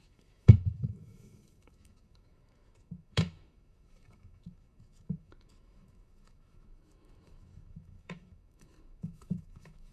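Hands handling and pressing cardstock pieces of a pop-up card on a cutting mat: faint paper rustling with a few sharp taps, the loudest about half a second in.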